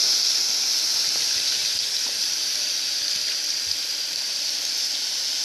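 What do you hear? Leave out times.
Forest ambience: a steady high-pitched hiss over a low rush of running water.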